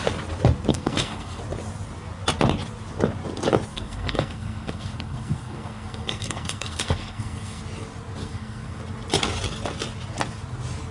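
Soapy car sponge squeezed by hand: irregular wet squelches and crackling pops, the loudest a little over two seconds in and again about nine seconds in.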